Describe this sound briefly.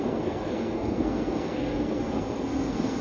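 Glasgow Subway train running through the tunnel and into the station with a steady, loud rumble that drops in pitch as it slows.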